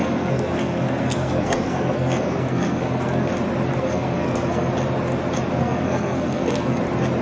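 A person chewing a whole lemon, peel and all, close to the mic: wet, squishy mouth sounds with small scattered clicks. A steady low hum runs underneath and is the loudest thing throughout.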